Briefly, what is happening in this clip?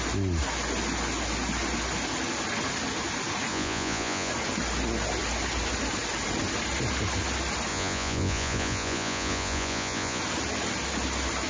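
A small stream spilling over rocks into a shallow pool, making a steady rushing hiss of running water.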